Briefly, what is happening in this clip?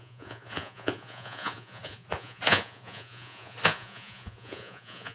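Packing tape on a cardboard shipping box being cut with a knife and torn open by hand: irregular scrapes, rips and cardboard crackles, with two short pauses.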